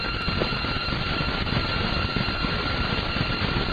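Steady, muffled rumbling noise with a faint high steady whine running through it. It is the narrow-band, low-fidelity soundtrack of archival film of the Soviet Tsar Bomba hydrogen-bomb test.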